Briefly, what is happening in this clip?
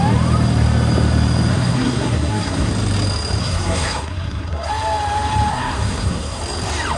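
Off-road vehicle engine running steadily.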